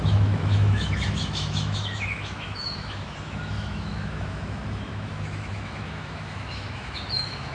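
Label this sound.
jet airliner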